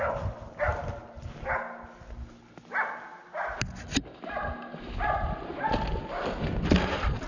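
A dog barking over and over, about one bark every two-thirds of a second. Two sharp clicks come a little after three and a half seconds in, then the barking carries on less regularly.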